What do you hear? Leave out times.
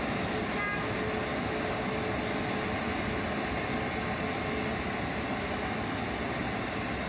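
Car wash air-dryer blowers running with a steady rush of air and a steady hum.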